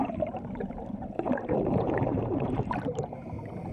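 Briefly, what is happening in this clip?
Scuba diver breathing through a regulator underwater.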